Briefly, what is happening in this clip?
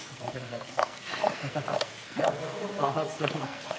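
Monkfish kebabs and vegetables sizzling in hot oil in a large steel pan over a gas flame, with the clatter and scrape of the pan being shaken and tossed.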